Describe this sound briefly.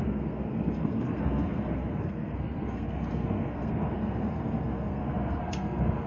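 KTM ETS electric train running at speed, heard from inside the carriage: a steady low rumble and rush of running noise that holds an even level throughout.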